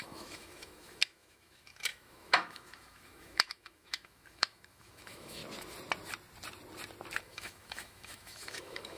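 Screwdriver working screws loose from a steel mounting plate: scattered sharp metallic clicks and scrapes of the blade and screws against the plate, the loudest about two and a half seconds in.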